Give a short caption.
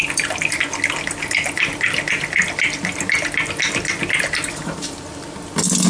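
Descaling acid sloshing and draining out of a gas boiler's plate heat exchanger into a bucket as it is shaken.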